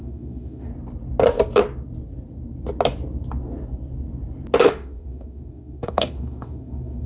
Sound effects > Objects / House appliances
TOYMisc-Samsung Galaxy Smartphone, CU Chatter Telephone, Receiver, Pick Up, Hang Up Nicholas Judy TDC
A chatter telephone receiver being picked up and hanged up.
chatter-telephone, hang-up, Phone-recording, pick-up, receiver